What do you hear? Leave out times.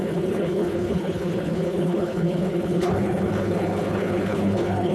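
Steady electric machine hum from forging-shop equipment. A deeper drone cuts in and out several times.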